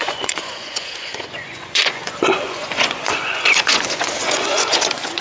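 Sharp clicks and clatter of railway ballast stones shifted by hand, with a handful of louder knocks spread through the second half.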